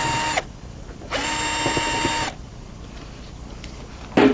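Cordless drill with a screwdriver bit backing out the screws of a plasma torch handle: two short runs of about a second each, the motor whine rising as it spins up and dropping as it stops. Near the end, a couple of sharp knocks as the drill is set down on the steel bench.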